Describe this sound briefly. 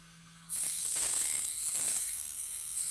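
A Dremel rotary tool's cut-off disc cutting into a thin metal suspension piece to trim its edge.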